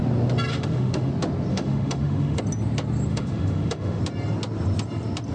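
Steady low engine drone with sharp metallic clicks and taps, two or three a second at uneven spacing, from hand tools working on a heavy truck's front leaf-spring and axle fittings.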